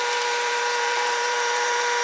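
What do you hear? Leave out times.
Metal lathe running and cutting a bronze workpiece: a loud, steady, high-pitched whine over a hiss, with two held tones.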